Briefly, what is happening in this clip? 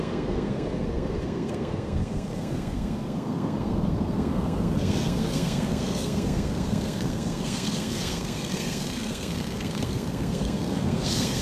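Wind buffeting the microphone over surf.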